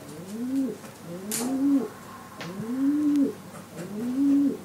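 Feral pigeon cooing over and over, four low rising-and-falling coos about one every 1.2 seconds, with a single sharp click about one and a half seconds in.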